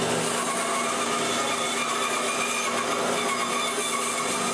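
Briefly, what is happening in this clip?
Shop tool noise from metalworking: a harsh, steady rasping.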